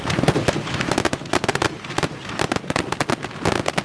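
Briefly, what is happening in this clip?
Fireworks display: aerial shells bursting in quick succession, a near-continuous run of sharp bangs with no real pause.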